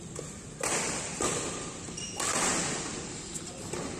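Badminton rackets hitting a shuttlecock in a rally: three sharp hits, about a second in, half a second later, and again past the middle, each ringing on in the hall's echo. A short high squeak comes just before the third hit.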